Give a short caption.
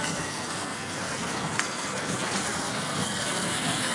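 Steady rushing hiss of water, broad and even, with no rhythm or tone.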